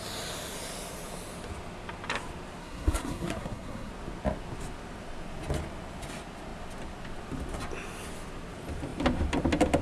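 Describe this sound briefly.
Screws being taken out of a steel instrument cabinet and a small metal plate lifted off: scattered clicks, scrapes and knocks.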